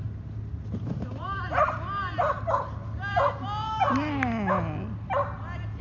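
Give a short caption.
Dog barking in a quick string of about ten high-pitched yips.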